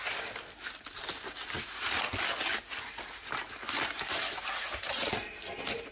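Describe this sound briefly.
Taped cardboard packaging being torn and ripped apart by hand, in irregular rips and crinkles.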